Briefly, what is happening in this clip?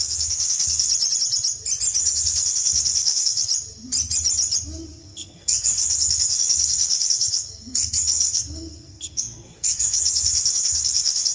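Male olive-backed sunbird singing loudly in a cage.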